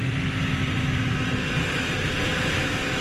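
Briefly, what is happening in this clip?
Honda CBR600RR's inline-four engine at speed, its note rising and falling with the throttle through the bends, under heavy wind rush.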